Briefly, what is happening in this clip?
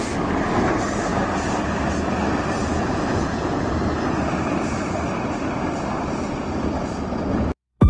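Loaded dump truck driving off on a dirt road: a rough, steady noise of engine and tyres that eases slightly as the truck moves away.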